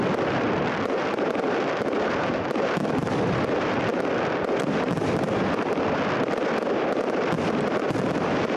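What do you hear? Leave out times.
Fireworks barrage: shell bursts and crackle following so closely that they run together into one loud, continuous din.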